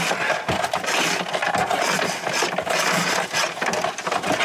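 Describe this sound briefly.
Cables and plastic wiring-harness connectors being handled and pushed through a car's dashboard opening.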